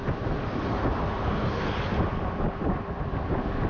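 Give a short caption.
Steady wind and road noise on a handlebar-mounted camera while riding through city traffic, with a constant mid-pitched hum throughout. Vehicles swish past now and then.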